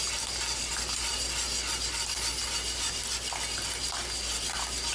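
Wire whisk stirring hot milk in a stainless steel pot: a steady swishing with a few light clinks of the wires against the pot, as tempered egg yolk is whisked into the milk for a custard.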